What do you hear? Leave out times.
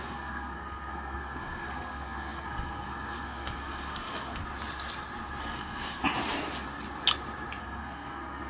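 Steady background hum with soft handling noises of a cake being assembled on a plastic cutting board.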